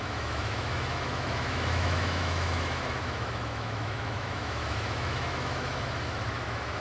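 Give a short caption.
Hyundai dump truck's diesel engine running at raised revs to drive the hydraulic hoist as the loaded tipper bed rises and the wet soil slides out.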